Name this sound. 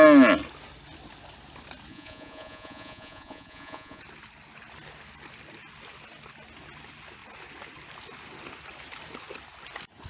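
water buffalo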